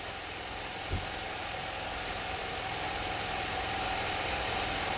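Steady mechanical hum, like a running engine, with a faint steady tone above it. There is a soft thump about a second in.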